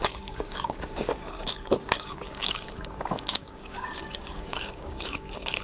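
Biting and chewing a baked pastry with a purple filling: wet mouth sounds broken by irregular sharp, crisp clicks, a few a second.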